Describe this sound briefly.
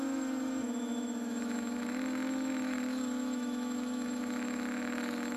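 Brushless motors and propellers of a 250-size racing quadcopter, heard through its onboard camera's microphone.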